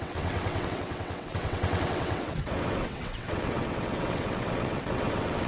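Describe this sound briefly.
Rapid automatic gunfire in long, sustained bursts, with single shots mixed in, like a firefight.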